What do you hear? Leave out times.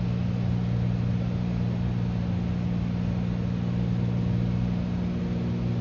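Cabin sound of a Cessna 310's twin piston engines and propellers: a steady drone with a low hum.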